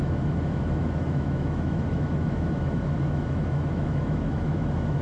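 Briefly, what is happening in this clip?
Boeing 737-700's CFM56-7B jet engines heard from inside the passenger cabin as a loud, steady drone: a low rumble with a thin steady high tone above it.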